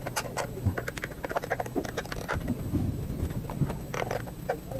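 Small screwdriver turning the screw of the plastic battery cover on the back of a handheld ESR meter: faint, irregular ticks and scratches of the metal tip in the screw head and fingers on the plastic case, the sharpest click about two and a half seconds in.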